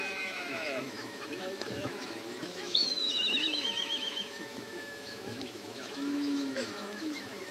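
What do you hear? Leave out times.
Livestock camp ambience: farm animals calling, with bleats among them, over a background of people's voices.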